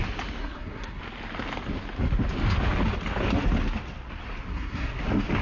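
Rummaging through dumpster contents: irregular rustling and crackling of bags and packaging, with knocks and low thumps as boxes are moved and handled.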